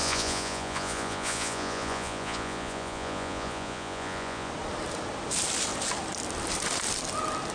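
Footsteps and rustling in grass and undergrowth, with a few louder rustles about five and a half and six and a half seconds in. A brief faint call is heard near the end.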